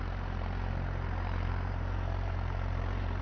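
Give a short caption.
Massey Ferguson 7250 46 HP tractor's diesel engine running steadily under load, driving an 8-foot rotavator through dry soil.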